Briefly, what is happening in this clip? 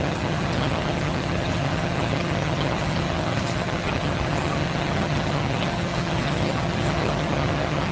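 Steady rainfall, an even hiss of falling rain with fine drop patter.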